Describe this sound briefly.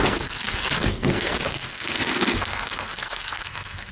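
Hands kneading, squeezing and stretching glossy slime packed with foam beads: a dense, irregular run of crackles and pops.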